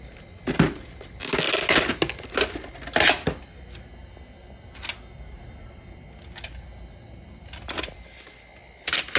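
Handling noise from a VHS cassette and its plastic clamshell case: scattered plastic clicks, snaps and short rustles as the case is opened and the tape taken out, then another cluster as the case is closed and laid down, the loudest snap near the end.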